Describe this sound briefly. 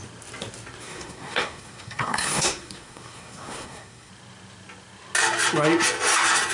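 Scattered metallic clicks and clinks of a screwdriver and hands against a stainless-steel toaster's body and inner frame.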